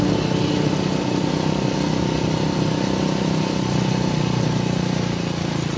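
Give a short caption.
Small motorcycle engine running steadily while riding.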